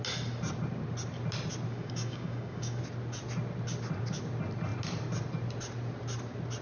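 Black marker drawing short strokes on graph paper: a faint, irregular string of quick scratches and squeaks, roughly two a second, as axes and tick marks are drawn. A low steady hum lies under them.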